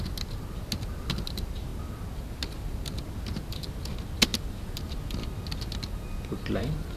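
Typing on a computer keyboard: irregular key clicks, with one sharper keystroke about four seconds in.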